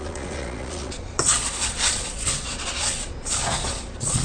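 Hands kneading crumbly tapioca-starch dough in a stainless steel bowl: an irregular rustling and scraping of dough and fingers against the bowl, starting about a second in.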